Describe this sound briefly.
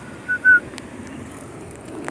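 A person whistling a slow tune in short phrases of held and stepping notes, with rustling and low thumps underneath.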